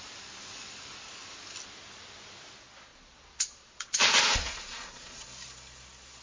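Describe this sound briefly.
Cotton wool soaked in liquid oxygen burning with a faint steady hiss.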